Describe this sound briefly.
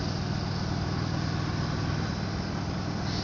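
Honda Shadow 750 V-twin engine running steadily under way, with wind noise on the microphone.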